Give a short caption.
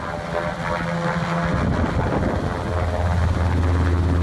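Bristow AgustaWestland AW189 search-and-rescue helicopter lifting off and climbing away overhead, its main rotor beating rapidly over the turbine engines' running sound.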